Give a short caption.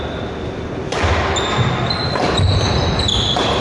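Badminton rackets striking a shuttlecock in a doubles rally.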